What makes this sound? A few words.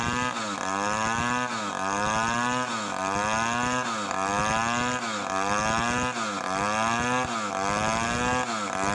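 chainsaw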